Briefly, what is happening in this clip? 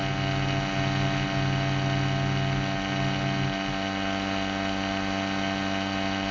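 Paramotor engine running steadily in flight, with wind rumbling on the microphone.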